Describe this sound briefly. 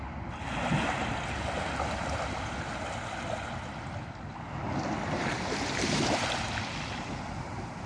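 Small waves on a calm sea lapping and washing up a sandy, pebbly beach.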